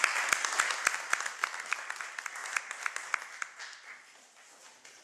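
Applause from a small group of people, dying away over the first few seconds.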